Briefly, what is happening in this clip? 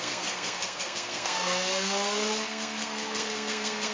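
DKW MTZ 1000cc two-stroke three-cylinder race engine running on a test dyno.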